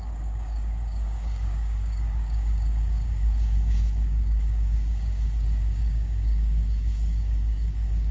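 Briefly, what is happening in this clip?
Deep diesel rumble of Norfolk Southern train H66's approaching SD40E and SD40-2 locomotives, growing steadily louder.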